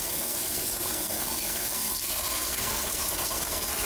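Tap water running onto cooked spaghetti in an enamel colander, rinsing it, and draining through the holes into a stainless steel sink. About two seconds in the splashing gets louder and more hissing.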